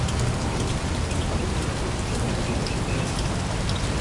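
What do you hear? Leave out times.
Rain falling steadily.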